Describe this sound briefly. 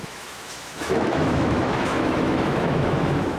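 Thunderstorm: heavy rain with rolling thunder.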